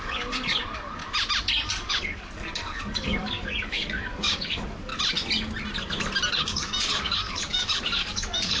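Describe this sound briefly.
A flock of small parrots, budgerigars and lovebirds, chirping and squawking nonstop, with many short calls overlapping.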